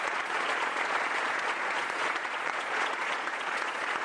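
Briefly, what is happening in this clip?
A large group applauding, a dense, steady clatter of many hands clapping.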